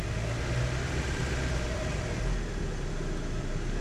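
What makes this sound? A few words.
car engine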